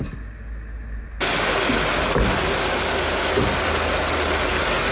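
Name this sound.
knife chopping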